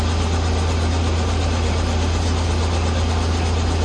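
Helicopter engine and rotor running at a steady pitch, a loud, unchanging low drone heard from inside the cabin.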